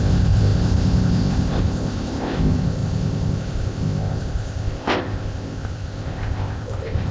Biella BI, Italia - Biella Piazzo 1
short walk from my studio to piazza cisterna, then piazza cucco, back to piazza cisterna and back to the studio. Zoomq3hd